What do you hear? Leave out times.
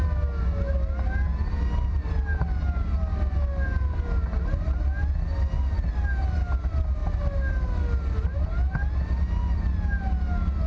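Emergency-response siren wailing.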